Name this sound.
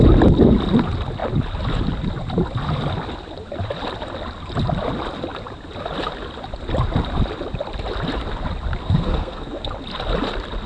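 kayak paddling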